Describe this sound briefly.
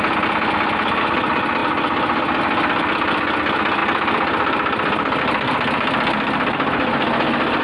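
Diesel tractor engine running steadily, just started.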